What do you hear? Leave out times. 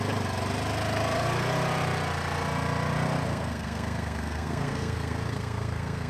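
Polaris General XP side-by-side's engine running as the vehicle pulls away and drives off up a woods trail, its pitch shifting as it moves off.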